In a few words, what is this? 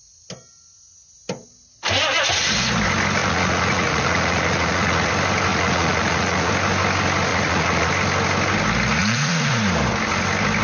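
diesel engine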